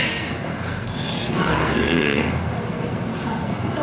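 A wavering, bleat-like vocal sound with a quavering pitch, about one and a half seconds in, lasting about a second.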